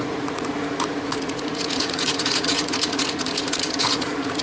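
Light, irregular clicks and scrapes of fingers handling and prying at the plastic-and-metal case of a Casio RP-8 8 KB RAM module as it is taken apart, busiest in the middle.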